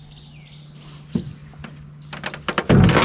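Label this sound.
insects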